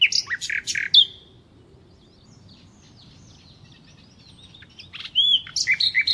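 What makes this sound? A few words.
bird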